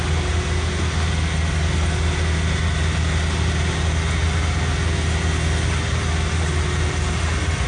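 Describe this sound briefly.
A crane barge's engine runs steadily with a low, even hum while the crane works.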